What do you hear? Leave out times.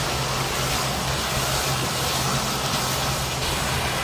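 Chopped ridge gourd sabzi frying in a wok with a steady sizzle as it is stirred with a spatula, its cooking water nearly boiled off so the vegetables are now frying in the oil.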